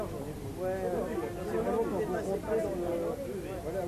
Rue de La Muraille, Vions, France - Dans l'herbe
Dimanche à Vions près de la salle polyvalente lors de l'évènement code source proposé par bipolar. Quelques criquets dans l'herbe, les visiteurs et participants .
France métropolitaine, France, 18 September, ~15:00